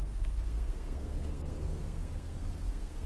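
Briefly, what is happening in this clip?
Steady low engine and road rumble of a car picked up by its dash camera inside the cabin, with a faint engine hum drifting slowly in pitch and a few faint ticks.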